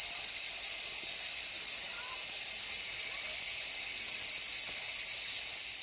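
Steady, dense, high-pitched insect chorus that thins out about five and a half seconds in. A couple of soft knocks follow near the end.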